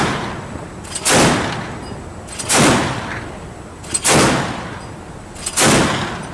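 Mk 38 mount's 25 mm M242 Bushmaster chain gun firing single shots: five loud reports about one and a half seconds apart, each ringing out for about a second.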